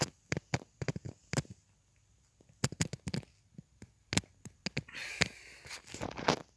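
Handling noise: rustling and clicking of cardboard LEGO boxes and plastic packaging rubbing against the phone as it is moved over them, in irregular clusters of sharp crackles with brief rustles.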